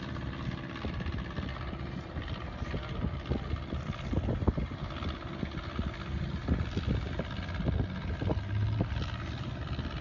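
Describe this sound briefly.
Motorboat engines droning steadily as boats run through the inlet, a low rumbling hum that holds its pitch.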